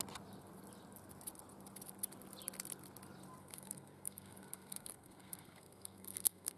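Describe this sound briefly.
Outdoor ambience.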